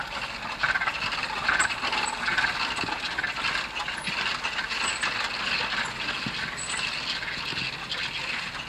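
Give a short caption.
Small homemade electric trolley car rattling and clattering along its 18-inch gauge track, with many small clicks from its wheels and running gear.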